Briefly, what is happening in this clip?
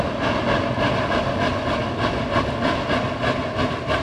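Geared steam locomotive working hard: fast, evenly spaced exhaust chuffs, with a steady tone running underneath.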